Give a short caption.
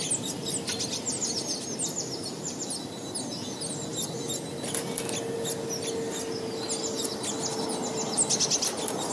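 Small garden songbirds chirping and singing, many short high chirps and trills one after another over steady outdoor background noise.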